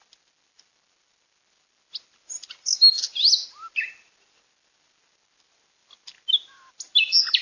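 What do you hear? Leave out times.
A songbird singing faintly in three short phrases of high chirps and quick whistled glides, the last phrase ending in a fast run of about five repeated notes.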